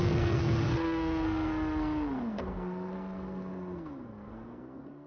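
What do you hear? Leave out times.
Motorcycle engine sound for an intro.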